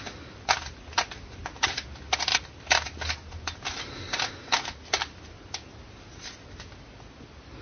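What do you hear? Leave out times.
Stickerless 3x3 speed cube being turned by hand: faint plastic clicks in quick, irregular runs as the layers are twisted.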